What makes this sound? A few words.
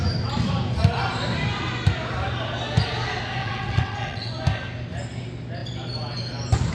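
ball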